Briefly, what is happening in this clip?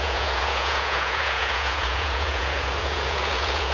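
Lockheed C-130 Hercules' four Allison T56 turboprop engines running at taxi power as the aircraft rolls slowly along the runway.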